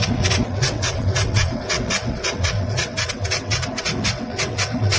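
CO2 laser engraver raster-engraving a glass bottle on a rotary attachment: the laser head shuttles back and forth, giving a rapid, even rasping stroke about eight times a second over a steady low hum.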